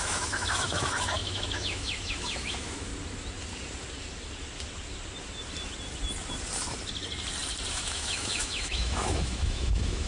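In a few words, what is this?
bird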